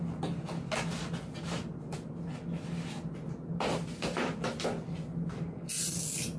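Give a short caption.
Handling noises from unpacking a small cardboard box of camera quick-release parts: scattered knocks and clicks as the box is opened and handled and small metal pieces are set down on a tabletop.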